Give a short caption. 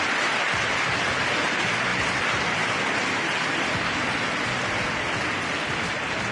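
Arena audience applauding, a dense steady clapping that slowly dies away.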